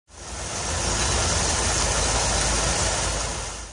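Steady roadside noise, a low rumble with a hiss above it, fading in just after the start and out at the end.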